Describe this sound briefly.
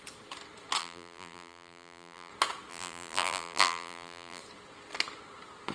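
Lens change on a Samsung NX500 mirrorless camera: several sharp clicks and clacks as the 16-50mm kit lens and the Samsung 20mm f/2.8 are twisted on and off the bayonet mount and the rear lens caps, over faint handling rustle.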